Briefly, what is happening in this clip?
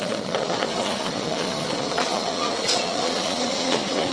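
Steady running noise of a Toyama Chihō Railway electric train as heard inside the driver's cab: wheels rolling on the rails, with scattered short clicks.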